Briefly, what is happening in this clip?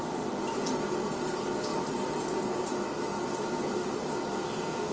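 Shower spray running steadily onto a soaked fake-fur coat.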